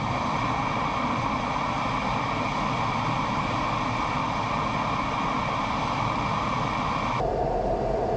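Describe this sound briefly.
Steady cockpit noise inside an F-15E Strike Eagle in flight: the rush of engines and airflow through the canopy with a constant hum.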